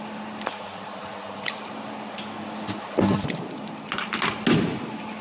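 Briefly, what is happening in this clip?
Work sounds of a hand-held ultrasonic welding gun pressed along a foam sleeve: scattered sharp clicks and scrapes.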